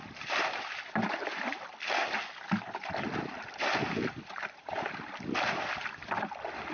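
Muddy water sloshing and splashing as a plastic bucket is scooped through a shallow ditch and thrown out, about every second and a half: the ditch is being bailed out by hand.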